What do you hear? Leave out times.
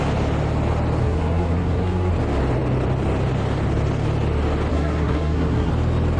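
Motorcycle engine running while riding in traffic. Its low hum shifts in pitch a couple of times. Steady wind and road noise run over the microphone.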